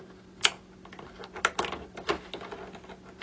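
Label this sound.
hand tools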